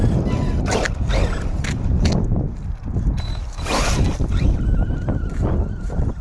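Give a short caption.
Arrma Granite electric RC monster truck being driven on asphalt, its motor whine rising and falling with the throttle. Tyres run over the road, and there are a few sharp knocks as it tips and tumbles.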